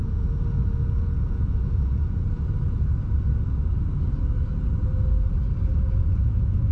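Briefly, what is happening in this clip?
Steady low rumble inside a locomotive cab as it hauls a freight train along the line.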